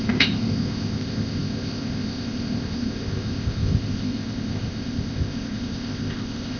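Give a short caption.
Steady low hum and hiss of workshop room tone.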